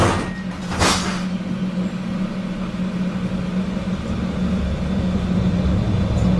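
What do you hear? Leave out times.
Inside a tram at a stop, under a steady electrical hum.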